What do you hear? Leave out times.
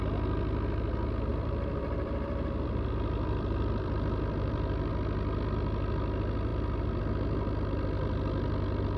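Belarus tractor's diesel engine running steadily under load as it drives a wheat thresher.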